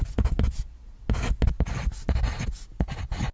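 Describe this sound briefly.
Pen writing on paper.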